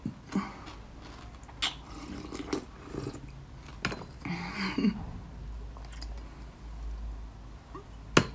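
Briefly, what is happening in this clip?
Close-up chewing and mouth sounds of someone biting and eating a soft, round yellow food, with small wet clicks throughout. Two sharp clicks.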